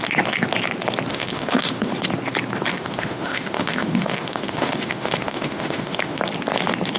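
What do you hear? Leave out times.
A cat eating soft homemade tuna cake from a ceramic dish, heard close up: a quick run of small wet chewing and lapping clicks, with brief pauses.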